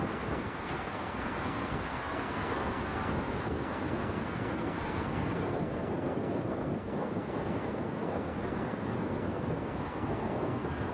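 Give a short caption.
Steady road noise from a car driving in city traffic: a continuous rumble and hiss of tyres and engines with some wind, without distinct events.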